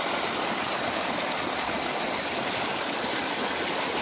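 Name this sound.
stream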